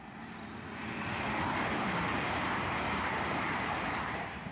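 Class 800 intercity train passing through the station at speed without stopping: a loud rush of wheel and air noise that swells, holds for a few seconds, then begins to fade near the end.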